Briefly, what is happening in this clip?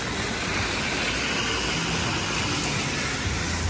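Steady rain falling on wet city pavement.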